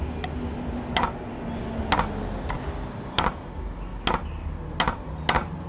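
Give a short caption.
Kitchen knife chopping garlic cloves on a wooden chopping board.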